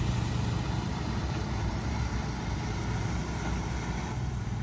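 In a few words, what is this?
vehicle engine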